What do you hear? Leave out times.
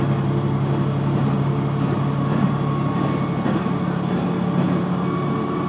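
Inside a KiHa 120 diesel railcar: the diesel engine pulls with a steady drone and a higher whine.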